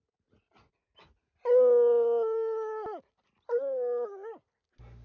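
Dog howling in drawn-out, steady calls at quarry it has found in a hollow tree: two long howls of about a second and a half, then a shorter one that wavers in pitch.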